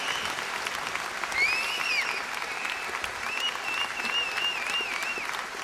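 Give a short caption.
Audience applauding, with whistles over the clapping.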